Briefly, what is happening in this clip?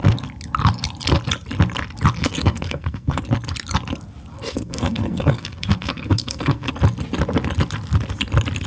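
Close-miked eating: wet chewing and slurping with many quick, irregular mouth clicks.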